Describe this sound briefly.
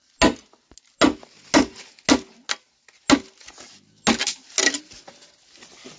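Machete chopping and splitting green bamboo poles.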